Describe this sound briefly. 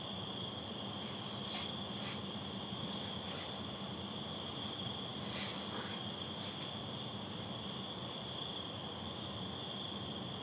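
Night insect chorus.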